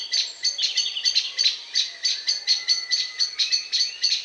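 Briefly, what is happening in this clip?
Short crackly rustling bursts with silent gaps.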